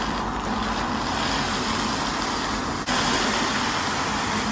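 Steady hiss of background room noise, with a sudden small jump in level about two and a half seconds in.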